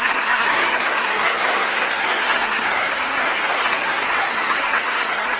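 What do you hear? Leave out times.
A large audience in a big concert hall applauding, a dense and steady clapping that holds at a full level throughout.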